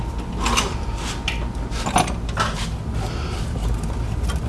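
Engine-hoist chain and metal parts clinking and knocking irregularly as the hanging engine and transmission are eased into the engine bay, with the loudest knock about two seconds in, over a steady low hum.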